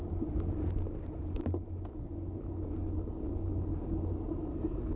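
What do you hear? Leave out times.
Steady rumble of a road bike being ridden at speed, heard on a bike-mounted camera: wind on the microphone and tyres rolling over the path, with scattered small clicks and rattles from the bike.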